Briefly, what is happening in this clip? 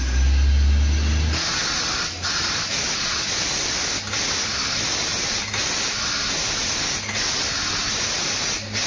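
6.5-inch borewell drilling rig at work.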